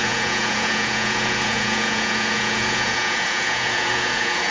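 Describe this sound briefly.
Metal lathe turning down a steel shaft with a carbide insert, cutting steadily with a high-pitched machining whine.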